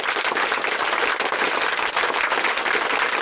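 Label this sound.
applause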